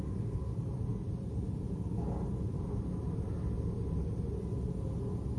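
Steady low rumble of a large chamber's room noise, with faint, indistinct murmuring of voices a couple of times.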